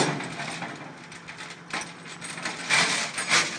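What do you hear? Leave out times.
A tow truck runs with a steady hum while a wrecked car is recovered onto it, against repeated sharp metallic clanks, knocks and scrapes from the recovery work.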